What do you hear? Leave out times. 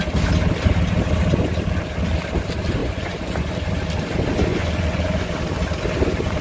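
1967 GMC grain truck's engine idling steadily.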